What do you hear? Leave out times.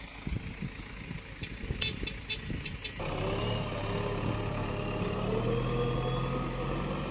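A short run of sharp clicks.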